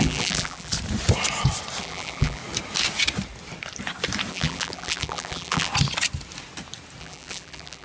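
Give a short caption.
German shepherd puppies eating dry kibble from steel bowls: irregular crunching, clinks and knocks against the bowls, and scuffling on newspaper.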